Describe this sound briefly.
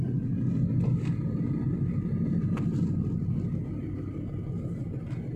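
Steady low rumble of a car driving, heard from inside the cabin: road and engine noise.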